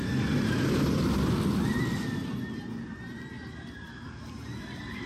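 Steel roller coaster train running along its track, a loud rumble that swells about half a second in and then slowly fades, with a faint whine above it.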